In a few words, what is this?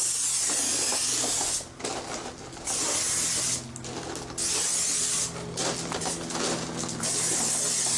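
spray can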